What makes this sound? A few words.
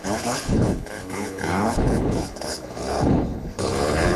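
dirt bike engine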